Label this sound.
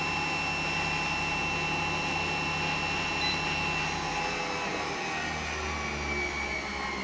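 treadmill motor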